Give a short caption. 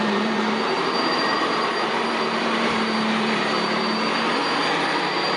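Sanitaire SC679J commercial upright vacuum running over carpet with its Vibra-Groomer II brush roll: a steady motor drone with a constant high whine and a lower hum that comes and goes.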